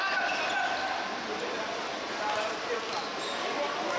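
Voices calling out across a small-sided football pitch during play, with occasional thuds of the football being kicked and bouncing on the artificial turf.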